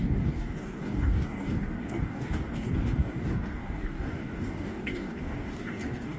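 Wind buffeting the microphone over open sea: an uneven low rumble, with a few faint ticks and splashes of water.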